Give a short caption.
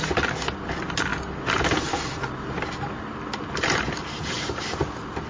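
Handling noise of recording gear being set up: scattered sharp clicks and knocks, about half a dozen, over a low rumble.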